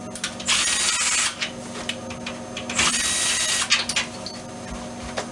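Power drill with a 4 mm Allen bit running in two short runs of about a second each, about a half and two and a half seconds in, backing screws out of the wooden crib rail. Light clicks and knocks of handling fall between and after the runs.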